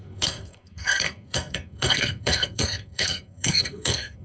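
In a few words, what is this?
spoon on plate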